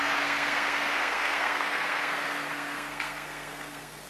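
Stadium crowd noise, a general hubbub that slowly dies away, with a steady low hum underneath.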